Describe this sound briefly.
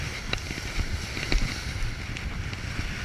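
Wind buffeting the microphone with a low rumble, over Lake Ontario waves washing and splashing against the breakwall's boulders. Scattered short scuffs of footsteps on concrete come through now and then.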